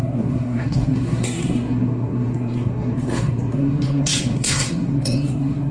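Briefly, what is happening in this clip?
A fork clinking and scraping on a ceramic plate with short slurping eating sounds, over a steady low hum.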